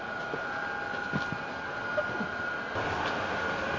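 Steady cabin noise of a parked Airbus A350-900: ventilation rumble with a thin, steady high whine, a few soft knocks and clicks, getting louder about three seconds in.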